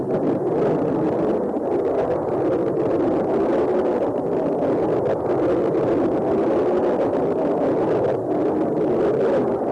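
Jet engines of a Martin B-57 Canberra, its twin Wright J65 turbojets at take-off power as it lifts off and climbs away. The sound is a loud, steady rushing noise with no rise or fall in pitch.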